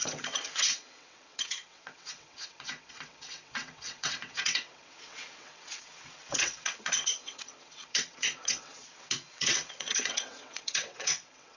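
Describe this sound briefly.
Hand tools and metal parts of a Briggs & Stratton Quantum engine clinking, clattering and scraping as the engine is taken apart. The clicks come irregularly.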